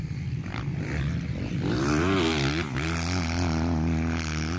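Motocross bike engine revving on the track. Its pitch swings up and down quickly about two seconds in, then holds steady at high revs.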